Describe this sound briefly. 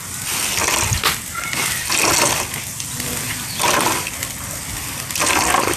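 A wet cloth bundle kneaded and wrung by hand in a metal basin of milky liquid.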